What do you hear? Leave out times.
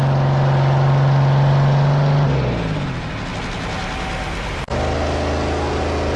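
Diesel engine of a pulling tractor running hard under load as it drags the weight-transfer sled, holding a steady pitch.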